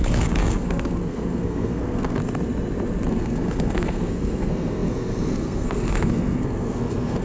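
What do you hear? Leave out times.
Steady road and engine rumble inside the cabin of a moving Hyundai i20.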